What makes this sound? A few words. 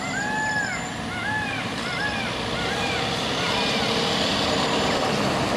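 pickup truck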